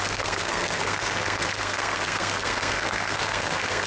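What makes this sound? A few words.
applause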